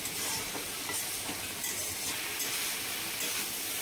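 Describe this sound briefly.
Slotted metal spatula scraping and stirring shredded cabbage and potatoes around a metal kadai, in irregular strokes.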